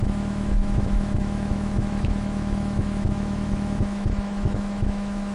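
Steady low electrical hum with faint, evenly spaced ticks about three times a second.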